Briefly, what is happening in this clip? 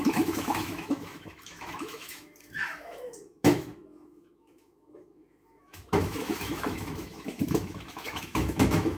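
Washing-up water sloshing and splashing in a kitchen sink as hands swirl dishes and glasses through it, in two long stretches.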